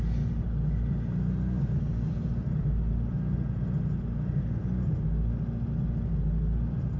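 Off-road vehicle's engine running steadily with a low rumble, heard from inside the cab.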